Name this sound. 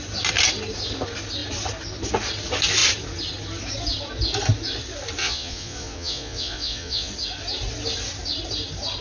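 bird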